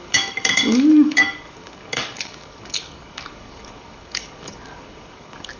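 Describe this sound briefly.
Close-up eating sounds: chewing of stuffed bell pepper with wet mouth clicks and smacks, and scattered sharp taps of a metal fork on a glass plate.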